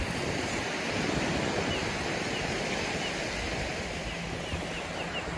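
Steady wash of surf and wind, with wind buffeting the microphone. Several faint, short calls from the seabird flock come between about one and a half and four and a half seconds in.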